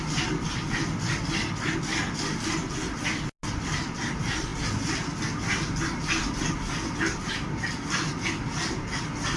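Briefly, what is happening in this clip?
Cow being milked by hand.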